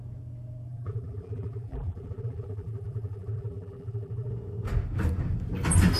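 A Schindler-modernized hydraulic elevator car humming steadily as it rides down and levels in at the bottom floor, then a few clicks about four and a half seconds in and a louder rush near the end as its center-opening doors slide open.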